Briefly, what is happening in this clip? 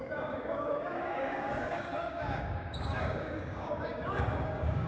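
Basketball bouncing on a hardwood gym floor during play, with players' voices calling out, all echoing in a large gymnasium.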